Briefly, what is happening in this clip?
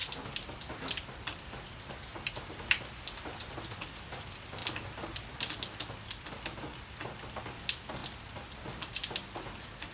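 Rain falling, with many separate drops ticking sharply and irregularly on surfaces close by over a steady wash of rain noise.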